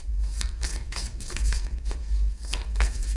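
A deck of large oracle cards being shuffled by hand: a quick run of soft card slaps and flutters, about three or four a second, over a steady low hum.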